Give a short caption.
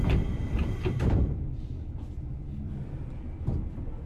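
Sliding passenger doors of a JR 205-series commuter train opening at a station stop.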